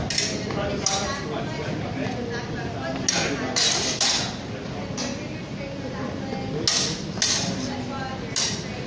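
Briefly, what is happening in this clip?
Steel training longswords clashing and feet striking a wooden floor in a sparring exchange.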